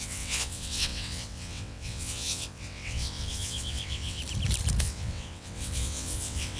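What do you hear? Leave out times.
Gusty wind buffeting the microphone.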